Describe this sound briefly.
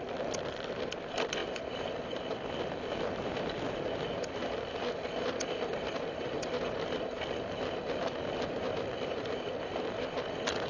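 Steady rolling noise of a bicycle riding on an asphalt trail, with scattered sharp clicks and rattles over the constant hum.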